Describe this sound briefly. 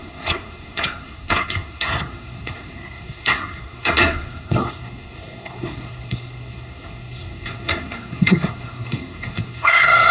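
Back scratcher scratching a cat through a wire cage, heard as a string of short scratchy strokes and clicks.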